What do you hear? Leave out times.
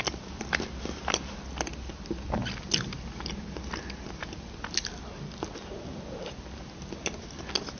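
A person chewing food close to a microphone: mouth sounds made up of many short, sharp clicks and smacks, coming irregularly.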